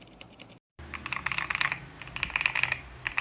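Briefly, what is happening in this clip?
Mechanical keyboard switches clicking and clacking in short clips cut together. There are scattered clicks.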